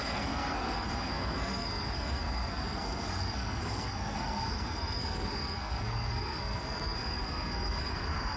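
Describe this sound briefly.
Crickets trilling steadily, one continuous high-pitched tone, over a low rumble.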